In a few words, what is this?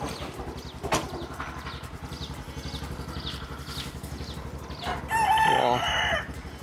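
rooster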